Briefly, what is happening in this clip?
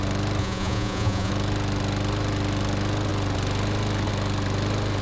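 Briggs & Stratton single-cylinder lawnmower engine running at a steady speed, freshly cleared of oil in its carburettor and burning off the excess oil.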